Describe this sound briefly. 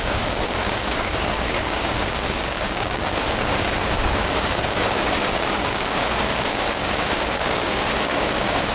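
Heavy rain falling steadily during a thunderstorm.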